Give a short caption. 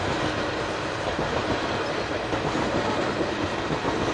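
Loaded coal hopper cars of a freight train rolling past: a steady rumble of steel wheels on rail with a quick, continuous run of wheel clicks.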